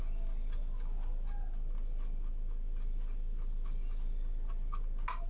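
Screwdriver turning the screw that holds a motherboard's metal M.2 heatsink: a run of small, irregular metallic clicks and ticks, with one sharp, louder click near the end.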